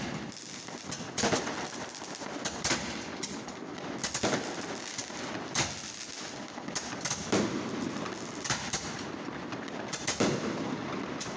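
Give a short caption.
Fireworks going off: a handheld Roman candle firing shots upward amid many other fireworks banging and crackling overhead.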